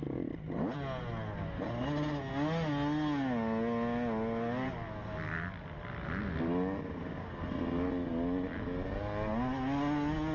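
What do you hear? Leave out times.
Yamaha YZ125 two-stroke dirt bike engine under hard riding, its pitch repeatedly climbing as the throttle is opened and dropping as it shifts or backs off, with rushing wind noise over it.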